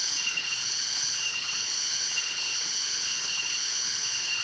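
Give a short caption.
Steady rush of a waterfall with a steady high-pitched whine over the noise, unchanging throughout.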